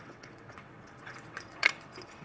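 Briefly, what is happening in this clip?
Maine Coon cat eating wet food from a stainless steel bowl.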